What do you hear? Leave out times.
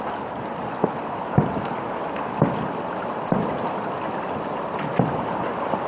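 Aerial firework shells bursting.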